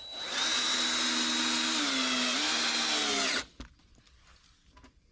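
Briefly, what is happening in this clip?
Power drill driving a screw through a wooden cleat into the side of a wooden five-frame nuc box.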